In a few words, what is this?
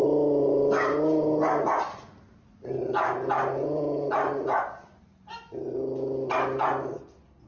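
dog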